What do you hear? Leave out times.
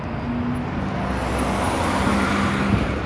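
A motor vehicle drives past on the street over a steady traffic rumble.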